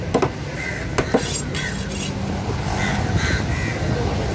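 A machete blade chopping fish against a wooden table: four sharp chops in two quick pairs within the first second and a half, over a steady low rumble of street traffic.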